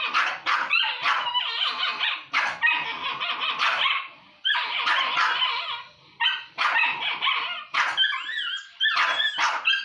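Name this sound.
dog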